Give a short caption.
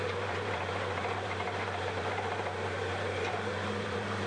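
Borewell drilling rig running steadily: a continuous loud machine drone with a deep, even hum and steady higher tones over it.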